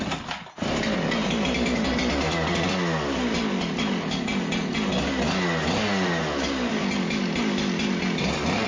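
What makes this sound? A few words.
chainsaw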